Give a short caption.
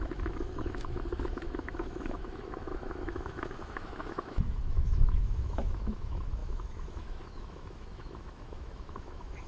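Dense crackling and rustling of wet banana-leaf parcels being handled as they are taken from the steaming pot.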